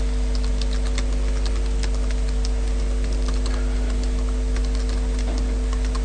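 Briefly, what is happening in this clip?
Typing on a computer keyboard: a run of light, irregular key clicks.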